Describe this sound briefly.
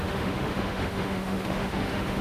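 Quadcopter drone's electric motors and propellers humming steadily, heard from the camera mounted on the drone.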